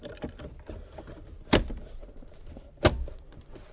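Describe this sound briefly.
Plastic dash trim bezel being handled and pressed into the dash: plastic rubbing and scraping, with several sharp snaps as its clips seat.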